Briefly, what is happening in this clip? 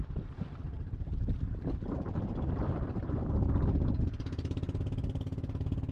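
A small boat's engine running.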